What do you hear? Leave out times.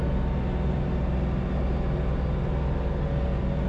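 LS MT232 compact tractor's diesel engine running steadily under load, heard from inside the closed cab, as it climbs a steep bank in low gear with the finishing mower cutting.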